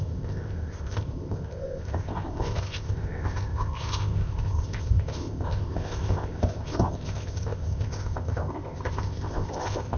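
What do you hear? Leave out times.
A small flock of backyard hens clucking and giving short, scattered calls, some rising and some falling in pitch, as they explore. A steady low hum runs underneath.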